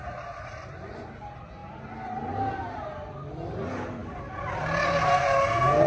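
A car's engine revving hard and wavering up and down as it spins donuts, with tyres skidding; it grows louder from about five seconds in as the car slides close by.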